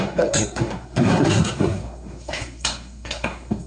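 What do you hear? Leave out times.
Dishes washed by hand at a kitchen sink.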